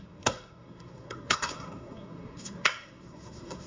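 Handheld herb chopper striking down through fresh herbs onto a paper plate on a counter: about five sharp knocks, spaced unevenly and thinning out toward the end.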